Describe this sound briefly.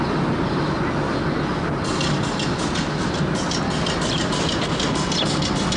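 Electric interurban railcar running on rough street track, its wheels clicking over rail joints, the rumble slowly fading as it draws away.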